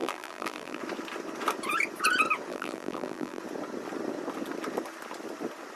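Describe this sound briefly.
Packing and handling noise: plastic bags rustling and small items clicking and knocking as things are wrapped and stowed.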